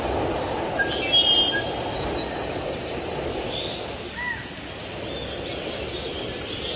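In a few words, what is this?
bird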